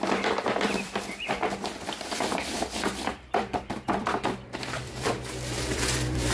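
Black plastic bubble-wrap mailer crinkling and rustling as it is handled and turned over, with a steady low hum underneath.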